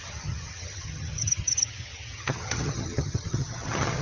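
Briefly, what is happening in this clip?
Outdoor ambience.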